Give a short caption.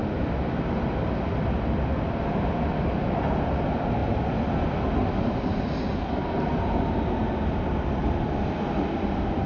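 Berlin S-Bahn electric train running into the platform, wheels and motors giving a steady rumble with a whine.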